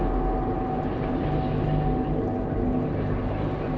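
Low, steady droning sound with a few held tones, one faint and higher than the rest, and no breaks or hits.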